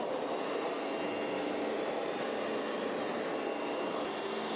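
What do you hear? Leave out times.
Pressure washer running, its pump whining steadily as the lance sprays a high-pressure jet of water onto the car's paintwork.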